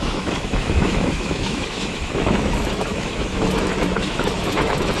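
Mountain bike riding down a dirt forest trail: tyres rolling over dirt and roots, with the bike rattling and knocking over the bumps and wind buffeting the microphone.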